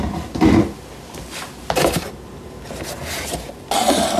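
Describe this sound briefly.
Drink cartons and a plastic cup being handled and set down on a granite countertop.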